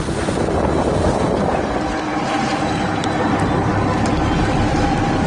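Wind buffeting the microphone over water and motor noise from a boat out on the sea. About one and a half seconds in this gives way to a calmer steady hum holding two faint tones, with a few light ticks.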